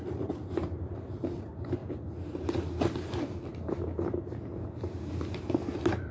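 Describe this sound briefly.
Close-up chewing of Severski edible chalk with yogurt: a run of small crisp crunches and clicks.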